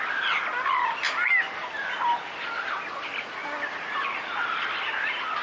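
Several wild birds chirping and calling in the background, many short whistled notes overlapping, with a louder rising-then-falling whistle about one and a half seconds in.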